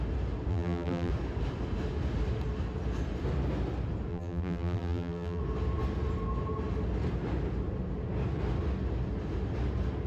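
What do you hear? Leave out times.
Freight train of loaded flatcars rolling past overhead: a steady, loud rumble and rattle of steel wheels on the rails.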